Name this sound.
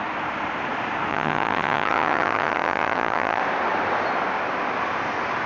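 traffic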